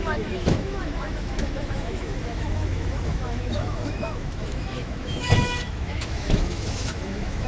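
Voices of a crowd talking over the steady low rumble of idling vehicles and road traffic. A short single horn toot sounds a little past halfway, followed about a second later by a sharp thump, with another lighter knock near the start.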